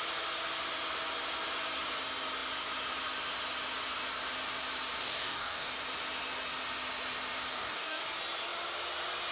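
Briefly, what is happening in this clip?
Erbauer mitre saw, its gearbox just repaired, starting up and running with a steady high whine while the blade is brought down through a block of hardwood.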